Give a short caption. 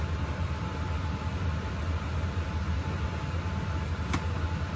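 Steady drone of a laminar flow hood's blower running continuously, a low hum with a faint steady whine above it.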